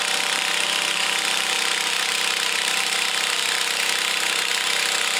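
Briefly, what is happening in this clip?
Garden tractor's small engine running steadily.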